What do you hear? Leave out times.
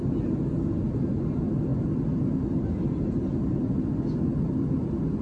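Steady cabin noise of a Boeing 737-700 airliner in flight, heard at a window seat over the wing: a loud, even rush of airflow over the CFM56 engine drone.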